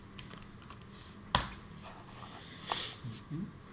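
Computer keyboard keys clicking as a command is finished, with one sharp, much louder key press about one and a half seconds in.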